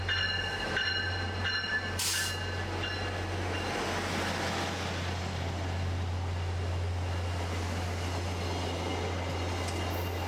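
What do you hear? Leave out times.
VIA Rail F40PH-2 diesel locomotive passing with its engine running in a steady low drone, while a bell rings in an even, repeating rhythm.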